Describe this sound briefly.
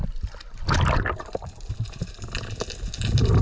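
Water gurgling and sloshing around an underwater camera, with a steady low rumble and scattered sharp clicks and knocks.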